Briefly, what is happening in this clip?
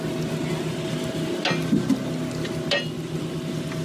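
Boat engine running with a steady hum while a gill net is hauled in, with six sharp knocks scattered through.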